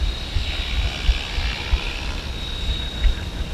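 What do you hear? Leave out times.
Align T-Rex 700 Pro DFC electric RC helicopter flying at a distance: a steady high whine from its motor and rotor drive over a faint rotor hiss. Gusts of wind buffet the microphone with low rumbles.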